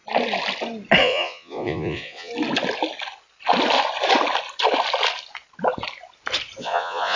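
A hooked Hampala barb splashing at the water's surface in a string of irregular bursts as it is played on the line.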